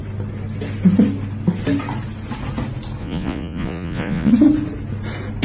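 Domestic cat giving short meows three times, each call bending in pitch, over a steady low hum.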